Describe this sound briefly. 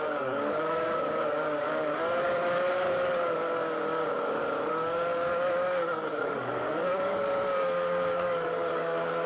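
Drone's electric motors and propellers whining as heard from the onboard camera, the pitch rising and falling as the throttle changes.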